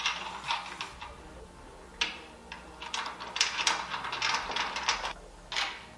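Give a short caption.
Small metal hardware clicking and scraping in irregular bursts as nuts and washers are fitted by hand onto the bolts through a portable basketball hoop's backboard.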